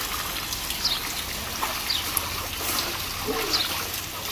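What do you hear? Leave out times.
Swimming-pool water trickling and lapping as a dog and children move through it.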